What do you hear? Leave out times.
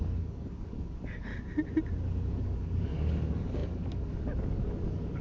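Low, steady rumble of the engine of the vehicle towing the kayak, with wind on the microphone and a few small knocks.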